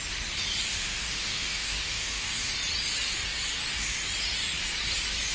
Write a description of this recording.
Starlings stayed active all the night here, at least during the several nights I could check it. Why they were so numerous and why they settled down in Florence I do not know for the moment. Jiri Lindovsky